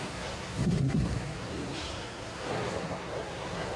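People sitting down on chairs: a brief low thump about a second in, then steady shuffling and rustling.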